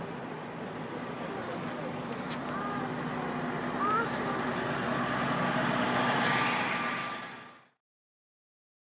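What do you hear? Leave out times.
Large Prevost motor coaches driving slowly past one after another, their diesel engines humming steadily with tyre and road noise that swells as each coach passes close by.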